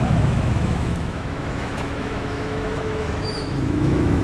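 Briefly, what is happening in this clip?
Steady road-traffic noise with vehicle engines running.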